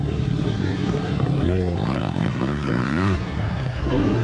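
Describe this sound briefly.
Enduro motorcycles revving hard through a dirt forest trail, engine pitch rising and falling with each burst of throttle as several riders pass in turn, with the rear tyres spraying dirt and stones.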